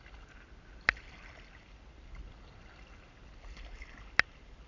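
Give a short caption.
Sea kayak moving over calm shallow water.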